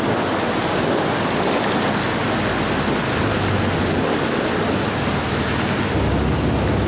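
Steady rush of wind and sea water around a moving boat, with the low hum of the boat's engine growing louder about five and a half seconds in.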